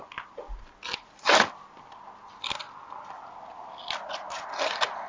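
Utility knife cutting through an asphalt shingle in a series of short scraping strokes, the strongest about one and a half seconds in. The roofer is trimming the shingle's top corner along the valley line so that water cannot run along it to a nail.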